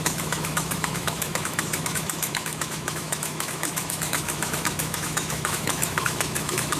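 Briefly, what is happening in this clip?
Shod hooves of a singlefooting gaited horse, a Tennessee Walker, on asphalt: a fast, even clip-clop that keeps up throughout. A steady low engine hum runs underneath.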